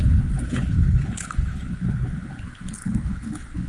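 A small child eating: faint scattered mouth clicks and smacks over low rumbling handling noise.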